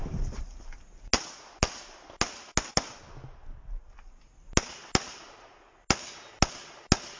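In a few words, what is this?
pistol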